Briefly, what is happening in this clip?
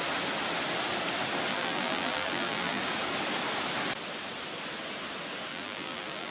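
Rocky river running over boulders and small cascades.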